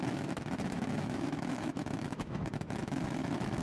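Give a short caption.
Daytime fireworks.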